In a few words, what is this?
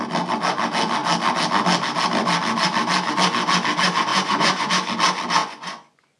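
hand saw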